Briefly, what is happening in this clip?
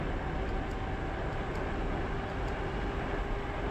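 Electric bike ridden flat out at about 30 to 34 mph: a steady motor whine over heavy wind rush on the microphone and tyre noise from the road.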